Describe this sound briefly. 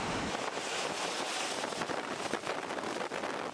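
Hurricane-force wind and rain, a loud steady rush with gusts buffeting the microphone. The sound shifts abruptly a few times where the footage cuts between shots.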